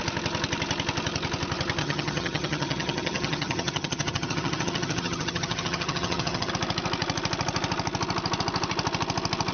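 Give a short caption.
Small inboard engine of a wooden river boat running steadily and loudly, close by.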